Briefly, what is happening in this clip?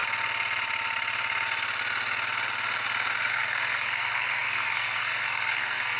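ATV engine running steadily while towing a heavy log on a ski sled.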